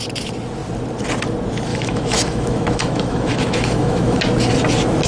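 Paper chart sheets being handled and shuffled, with scattered short rustles and crinkles, several close together near the end, over a steady low hum.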